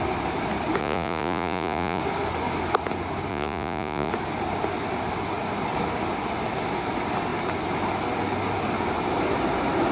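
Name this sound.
water splash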